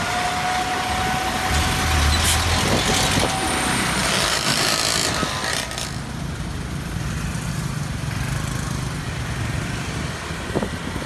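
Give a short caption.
Road traffic with a bus passing close by.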